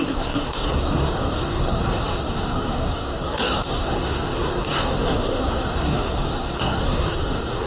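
A handful of small, sharp clicks and taps as a die-cast toy car is held and painted with a brush on a table, over faint room tone; the loudest come in a quick pair near the middle.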